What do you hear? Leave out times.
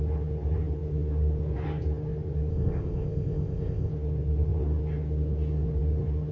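Steady low hum with a faint higher tone in it, under scattered light taps and clicks of a makeup brush and compact being handled.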